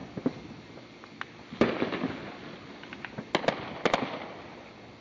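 Fireworks going off: scattered sharp bangs, the loudest about one and a half seconds in and a quick cluster of several near four seconds, with crackling between them.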